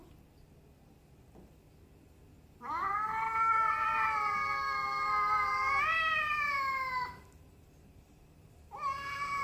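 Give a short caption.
A domestic cat yowling.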